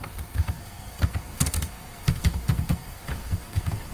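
Typing on a computer keyboard: an uneven run of quick keystrokes in short clusters with brief pauses between them.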